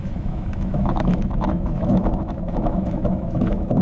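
Bicycle tyres rolling over loose gravel: a steady low rumble with scattered crackling ticks of stones under the wheels.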